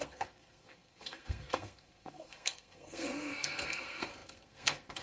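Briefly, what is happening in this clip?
Power-supply cable connectors being worked loose from a PC motherboard by hand.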